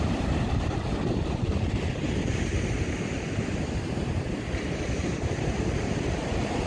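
Ocean surf breaking on a sandy beach and washing up the shore: a steady rushing.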